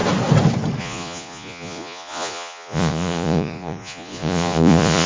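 Water splashing and trickling around a canoe in shallow, rocky rapids. There are a couple of sharp knocks, about three seconds in and again near the end.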